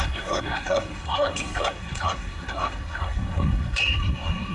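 Geese honking over and over in a steady series of short calls. About four seconds in, a metal baseball bat strikes a ball with a sharp ping that rings on briefly.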